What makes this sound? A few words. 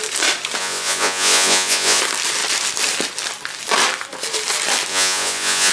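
plastic mailer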